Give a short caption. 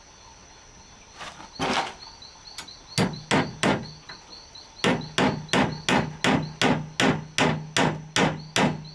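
Hammer striking a wooden post. A few scattered knocks come first.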